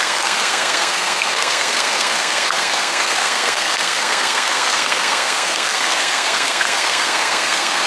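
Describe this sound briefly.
Heavy rain falling steadily: an even hiss with scattered ticks of individual drops.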